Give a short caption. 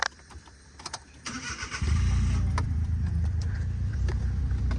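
A car engine being started: a few clicks.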